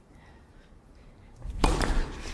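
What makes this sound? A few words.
tennis ball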